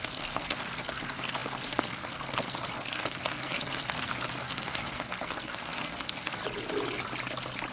Lucie Stern Hall, Oakland, CA, USA - Leona Creek
This is a recording of a Leona Creek on the Mills College campus and was recorded onto A ZoomH4N using a shotgun microphone. This stream sound was recorded from inside a small tunnel in which if flowed which allowed the sound to be amplified a bit.